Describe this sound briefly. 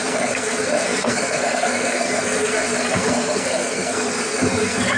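Toothbrush scrubbing a white canvas sneaker with baking soda.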